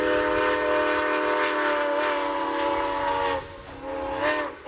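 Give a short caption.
Steam locomotive whistle blowing a steady chord in long and short blasts.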